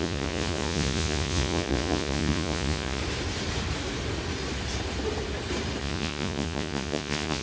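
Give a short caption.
Freight train of covered hopper cars rolling past at close range: a steady rumble of steel wheels on the rails, with scattered clicks and clacks from the wheels.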